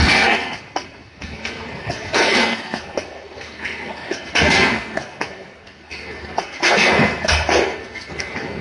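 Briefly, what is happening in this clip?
Rajdhani Express LHB passenger coaches rolling past on the adjacent track.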